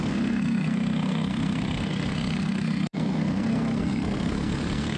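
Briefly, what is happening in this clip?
Racing go-kart engines heard on board at close range, their pitch rising and falling as the karts accelerate and back off through the corners.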